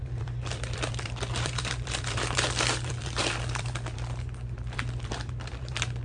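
Crinkly plastic bag of Yokitos bacon-flavoured chips being handled and pulled open, a dense run of crackling that is loudest about two and a half seconds in.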